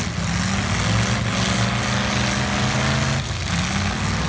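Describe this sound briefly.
Several demolition derby cars' engines running and revving hard at once, their pitch repeatedly rising and falling over a steady engine noise.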